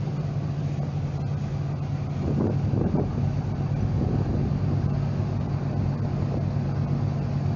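Ferry engine running with a steady low drone, heard from on board.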